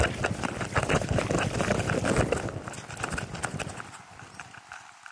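Close, irregular rustling and knocking of clothing and gear moving against the camera, with a low rumble. It thins out and fades about four seconds in.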